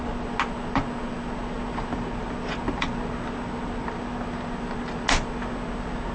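Sharp plastic clicks as a laptop keyboard's top edge is pressed down and snaps into place, four clicks with the loudest about five seconds in. A handling rustle follows near the end.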